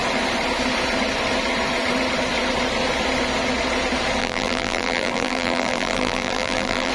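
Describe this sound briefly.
Band sawmill running and sawing steadily lengthwise through a large hardwood log on its carriage, a continuous even whirring and hiss of blade and motor.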